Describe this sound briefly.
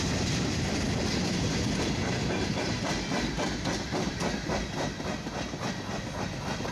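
Freight cars (covered hoppers and tank cars) rolling past.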